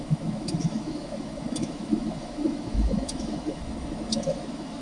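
About four faint, separate computer mouse clicks, a second or so apart, over low room noise.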